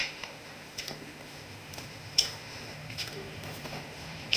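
A person chewing and smacking while eating chicken curry and rice by hand. The sound is a faint run of short wet smacks and clicks, about five of them, the sharpest about two seconds in.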